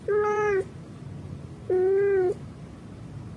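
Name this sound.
cat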